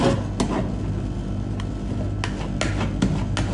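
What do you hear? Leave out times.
Metal spatulas chopping and scraping ice cream mixed with cookie crumbs on a stainless-steel cold plate.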